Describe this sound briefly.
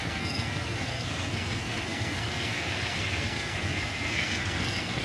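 Amtrak Superliner passenger cars rolling past with a steady rumble of steel wheels on the rails.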